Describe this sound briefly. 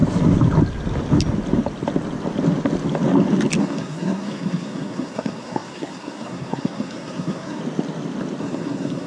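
Stream water running, with handling noise from a spinning rod and reel as a lure is fished.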